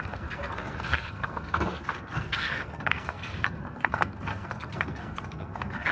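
Hand-cranked squid-jigging reels working on a boat's gunwale, giving irregular clacks and knocks over a steady low rumble.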